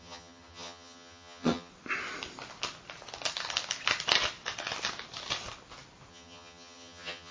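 Scissors snip into a foil trading-card booster wrapper with a couple of sharp clicks, then the foil crinkles for several seconds as the pack is pulled open and the cards are drawn out.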